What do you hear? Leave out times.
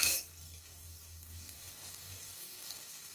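Sliced onions frying in oil in a steel kadai.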